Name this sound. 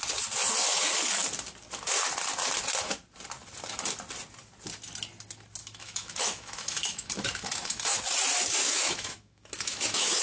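paper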